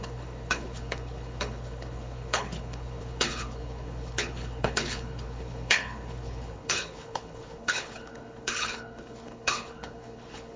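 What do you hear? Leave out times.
Melted butter sizzling on a hot flat-top griddle.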